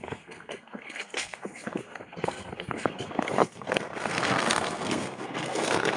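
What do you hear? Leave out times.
Quick, irregular footsteps along a concrete ditch edge, with the handheld phone rubbing and jostling.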